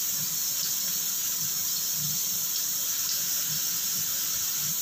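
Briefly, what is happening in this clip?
Cubed tempe frying in a little oil in a wok: a steady sizzle with faint scattered pops.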